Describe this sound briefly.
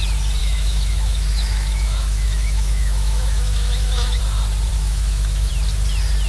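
Birds chirping and calling from several directions: many short rising and falling whistles and wavy phrases, over a steady low hum.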